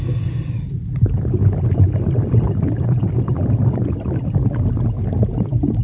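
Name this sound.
underwater ambience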